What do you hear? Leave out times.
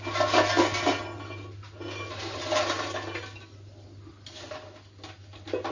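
Hot, freshly air-fried chips sizzling and rustling in the air fryer basket as they are handled, in several short bursts of hiss, over a steady low hum.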